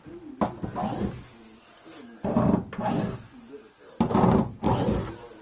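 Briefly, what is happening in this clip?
A handheld corded power tool is run in short bursts against the old mobile home window's frame. Each burst ends in a high whine that falls in pitch, and there are about five in a row.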